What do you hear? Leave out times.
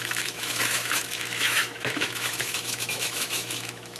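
Kitchen handling of a raw steak: plastic wrap peeled off a styrofoam tray, a knife scoring the meat and a plastic glove crinkling, heard as scattered clicks and rustles over a faint steady hum.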